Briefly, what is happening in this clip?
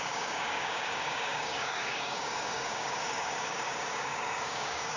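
Handheld heat gun running steadily, blowing hot air onto wet resin.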